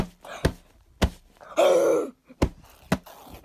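A hand smacking a fabric Batman cushion over and over, about two blows a second, with a short grunt-like shout about one and a half seconds in.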